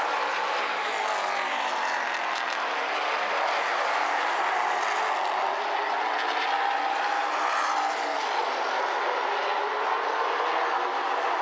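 Several super late model stock cars racing at speed, their V8 engines making a steady, loud drone. The engine pitch rises and falls as the cars go by.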